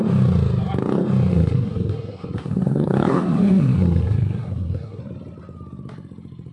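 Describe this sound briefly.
Yamaha NMAX 2020 scooter's single-cylinder engine idling through a Yoshimura slip-on exhaust run without its silencer insert.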